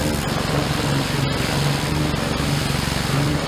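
Honda GC160 single-cylinder four-stroke engine of a gas pressure washer running steadily under load, with the hiss of the water jet. It is holding a steady run on a newly fitted replacement carburetor, where before it would run briefly and then quit.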